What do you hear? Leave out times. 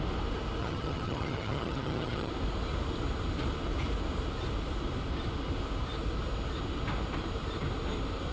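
R32 subway car running at speed in the tunnel: a steady rumble of wheels on rail.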